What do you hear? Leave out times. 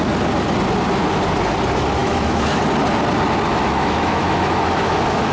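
Tatra 8x8 off-road truck's air-cooled diesel engine revving hard under load in mud.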